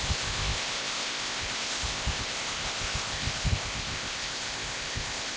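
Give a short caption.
Small waterfall pouring steadily at close range, a constant hiss of falling water, with uneven low gusts of wind on the microphone.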